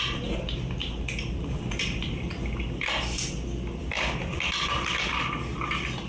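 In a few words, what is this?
plastic toys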